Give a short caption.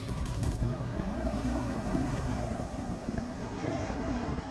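Engine of the MiniBusa autocross prototype heard from on board at speed, its note climbing slowly through a gear.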